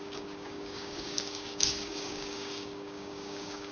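Knife blade rubbing and scraping back and forth against a plastic sheet on a steel bench, easing dried piped icing off the plastic, with small ticks and one sharper click about halfway through.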